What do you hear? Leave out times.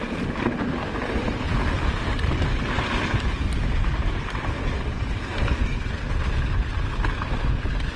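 Wind buffeting the camera microphone with the rolling rumble and rattle of a mountain bike descending a loose dirt trail at speed.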